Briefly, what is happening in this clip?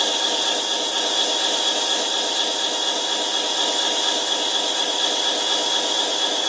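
Steady engine-like hum with a fine rattle from a radio-controlled model truck and lowboy trailer while the trailer's rear loading ramps lower.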